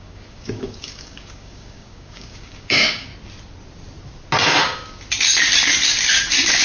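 A fork scrapes lightly on a ceramic plate and is set down on the worktop with a sharp clink about three seconds in. From about four and a half seconds a hand-twisted salt mill grinds sea salt, a dense run of rapid clicking that stops near the end.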